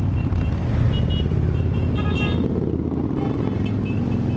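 Cruiser motorcycle engines running at low speed as a line of motorcycles rides slowly past close by, with a car among them. A short high-pitched tone sounds about two seconds in.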